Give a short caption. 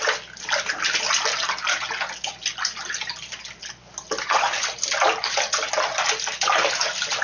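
Water splashing and sloshing in a laundry tub as hands scoop water over a small wet dog and scrub its fur.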